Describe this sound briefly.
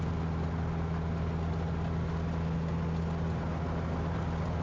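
Truck's diesel engine heard from inside the cab, droning steadily at a constant speed while driving, with a faint high whine drifting slowly in pitch above it.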